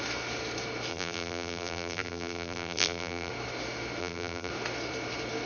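Room tone with a steady low hum and a faint high whine, with faint small handling clicks and one sharp click about two and a half seconds in.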